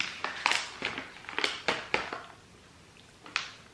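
Close-up crunching of dark-chocolate-covered almonds being chewed: a quick run of crisp crunches over the first two and a half seconds, then one more near the end.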